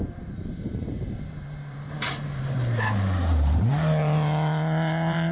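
BMW E30 rally car's engine as the car comes up the stage road: its note falls steadily as it slows for the bend, then rises sharply about three and a half seconds in as the throttle goes back on, and it holds high and loud as the car passes close by.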